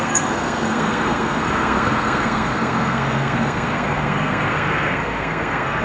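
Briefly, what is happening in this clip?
KLM Cityhopper Fokker 70 jet airliner landing.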